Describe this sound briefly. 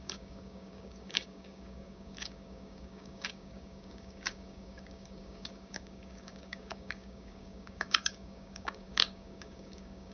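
Clear slime squeezed and pressed inside a thin clear plastic container, giving scattered sharp crackles and pops.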